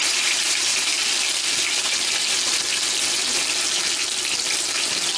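Diced tomatoes frying in hot oil in a pan: a steady sizzling hiss.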